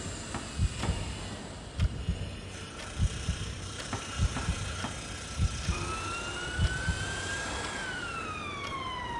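A siren wailing, starting about five and a half seconds in: its pitch rises slowly, falls over a couple of seconds, then swoops back up near the end. Underneath are a steady background hiss and soft low thumps about once a second.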